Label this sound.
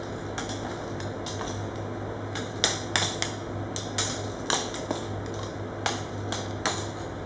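kinetic sculpture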